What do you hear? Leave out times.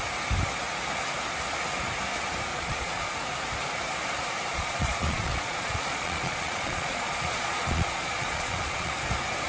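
Heavy rain pouring in strong wind: a loud, steady hiss, with gusts thumping on the microphone a few times.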